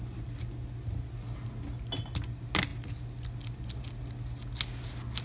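Small metal clicks and taps as the roller-lever arm of a pneumatic valve is handled and fitted back onto the valve body, with the sharpest clicks near the middle and about four and a half seconds in, over a steady low hum.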